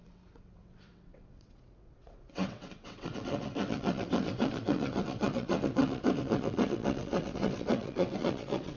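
Hand drywall saw cutting through a drywall wall with rapid back-and-forth strokes, starting about two and a half seconds in after a quiet stretch of faint scratches.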